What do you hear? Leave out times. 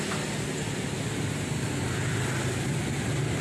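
A steady low engine hum, with indistinct voices over it now and then.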